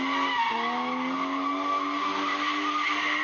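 Car doing a burnout: tyres squealing in one long, steady tone while the engine is held at high revs, the pitch dipping briefly about half a second in.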